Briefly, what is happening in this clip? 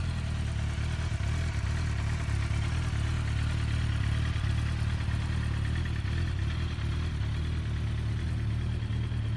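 Suzuki GSX-R 750 K7's inline-four engine idling steadily.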